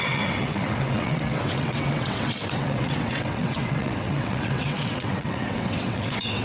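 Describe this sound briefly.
Dry, papery onion skin crackling as it is peeled off by hand.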